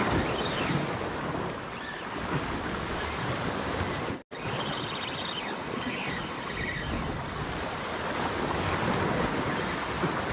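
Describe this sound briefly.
Sea surf washing on a rocky shore, with wind buffeting the microphone.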